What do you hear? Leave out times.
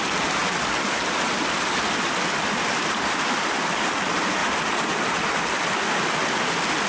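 A rocky stream rushing over stones in a steady, even rush of water.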